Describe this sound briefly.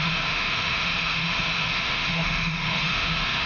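Motorcycle engine running at a steady pace under way, with a constant drone and wind and road noise.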